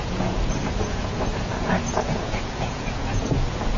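A small dog rolling and rooting about on carpet with a paper tissue: faint, scattered rustles, scuffs and snuffles.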